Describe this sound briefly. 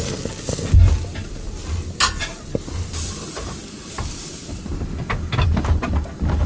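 Beef steak sizzling on a wire grill grate over glowing charcoal, louder in stretches, with scattered sharp clicks.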